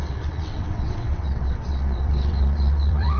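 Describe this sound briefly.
Two whining calls from a young animal.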